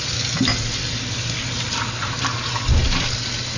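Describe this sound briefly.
Kitchen faucet running into a stainless steel sink while dishes are rinsed and scrubbed by hand.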